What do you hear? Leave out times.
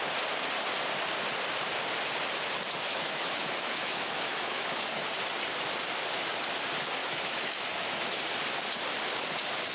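Hailstorm: hailstones pelting down heavily on the ground in a dense, steady hiss.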